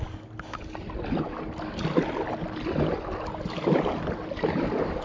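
Kayak paddle strokes splashing in the water about once a second, over wind rumbling on the GoPro's microphone, with a faint steady hum underneath.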